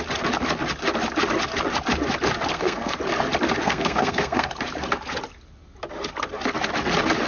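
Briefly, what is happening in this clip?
Jack Russell terrier digging rapidly with his front paws in the shallow water of a hard plastic paddling pool: fast, continuous splashing and churning.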